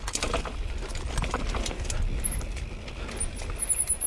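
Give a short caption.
Mountain bike ridden over rough singletrack of roots and rocks: a steady low rumble from the tyres, broken by frequent knocks and rattles from the bike.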